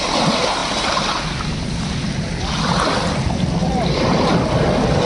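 Small sea waves washing up over a pebble beach and draining back, in repeated swells. A low rumble grows in the second half.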